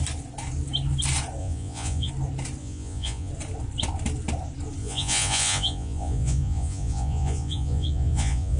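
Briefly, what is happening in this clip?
Young chicks pecking and scratching at crumbled feed and bedding: many small irregular ticks and rustles.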